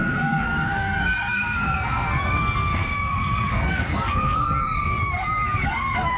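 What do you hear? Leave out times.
Roller coaster riders screaming in long, held, rising and falling cries, over the steady low rumble of the moving coaster train.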